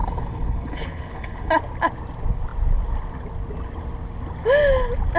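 Steady low wind and water noise on an open bass boat. A couple of brief voice sounds come about one and a half seconds in, and a longer voice sound rises and falls near the end.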